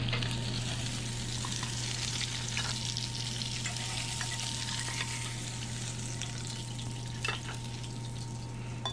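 Coated steelhead pieces sizzling in a hot nonstick frying pan as a spatula lifts them out onto plates, with a few light scrapes and taps of the spatula, over a steady low hum.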